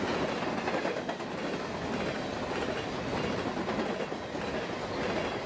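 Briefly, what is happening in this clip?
Empty coal hopper cars rolling past at track speed: a steady rolling rumble and rattle of steel wheels on rail, with repeated clicks as the wheels pass over the track.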